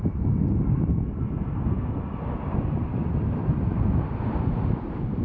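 Rolls-Royce Trent 1000 engines of a Boeing 787-9 rumbling as the jet passes low on final approach, mixed with strong wind buffeting the microphone. The jet noise grows brighter as the aircraft comes closer.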